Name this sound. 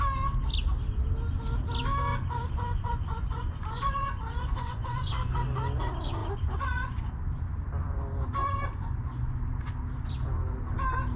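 chicken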